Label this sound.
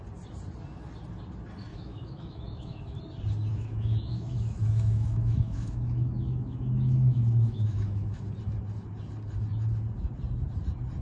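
vehicle engine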